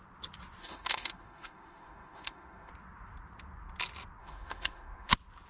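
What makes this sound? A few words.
pistol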